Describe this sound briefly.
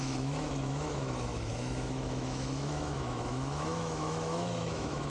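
Polaris 850 Patriot two-stroke snowmobile engine running at a steady cruising speed.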